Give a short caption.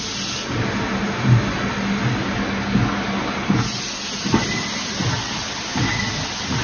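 Spindleless veneer peeling lathe and veneer line running, with a steady machine hum.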